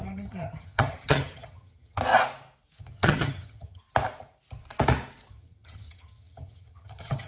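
Chef's knife chopping garlic cloves on a plastic cutting board: about seven separate sharp knocks at irregular intervals, some in quick pairs.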